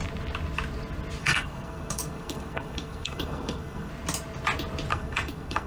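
Computer keyboard keys pressed irregularly, a few sharp clicks with gaps between them, the loudest about a second in.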